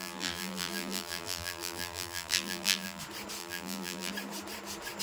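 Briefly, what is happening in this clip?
Red latex balloon being inflated on a balloon pump.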